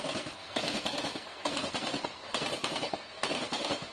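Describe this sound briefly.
Long passenger express train running past at speed.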